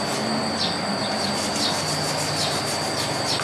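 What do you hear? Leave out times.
Workshop hand-work sounds: scattered clicks and light knocks over a steady high-pitched whine and a low hum.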